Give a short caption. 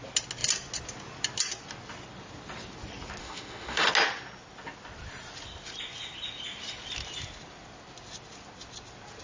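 Irregular metallic clicks and clinks of a hand wrench working the water pump's 10 mm mounting bolts.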